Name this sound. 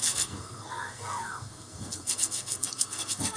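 emery board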